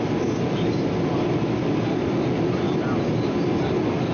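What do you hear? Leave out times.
Steady, unbroken roar of airflow and engine noise heard inside the cabin of a Boeing 787-8 Dreamliner in flight, from a window seat over the wing.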